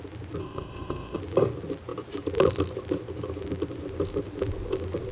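Phillips screwdriver turning out the cover screws of a Bosch GWS 20-230 H angle grinder: a rapid run of small clicks and scrapes of the screw in the plastic housing, with two sharp clicks a second apart, the louder near the middle.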